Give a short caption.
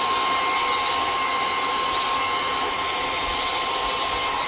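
Blow-dryer on its lowest speed and cool setting, blowing a steady rush of air with a constant whine, used to push wet acrylic paint across a canvas in a Dutch pour.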